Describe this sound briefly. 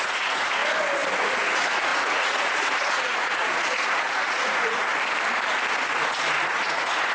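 Audience applauding.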